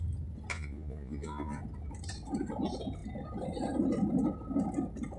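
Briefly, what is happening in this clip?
Airliner cabin noise during the landing.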